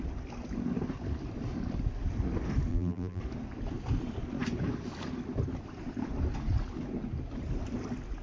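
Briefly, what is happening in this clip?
Wind buffeting the microphone on a small boat at sea, over a steady low hum, with waves and water splashing against the hull now and then.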